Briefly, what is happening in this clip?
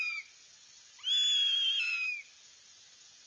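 Northern goshawk nestling calling.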